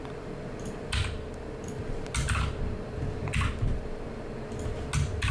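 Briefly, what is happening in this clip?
Computer keyboard typing.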